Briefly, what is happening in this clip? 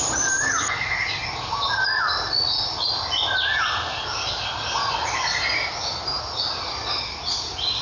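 Several birds chirping and calling over one another.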